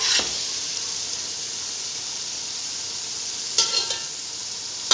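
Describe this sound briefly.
Steel ladle scraping and clinking against an aluminium cooking pot as pieces of chicken curry are scooped out, about half a dozen times, some strokes ringing briefly. Under it, a steady hiss of the gravy sizzling in the pot.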